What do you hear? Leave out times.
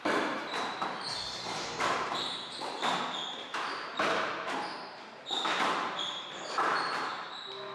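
Squash rally.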